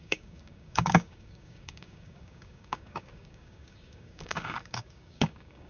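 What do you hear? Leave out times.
Scattered sharp clicks and taps with some soft rustling, from lengths of braided cable being handled and laid down on a rubber mat.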